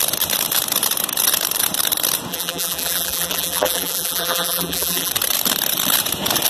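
Ground fountain firework crackling and hissing as it sprays sparks: a dense, fast crackle, with one sharper pop about three and a half seconds in.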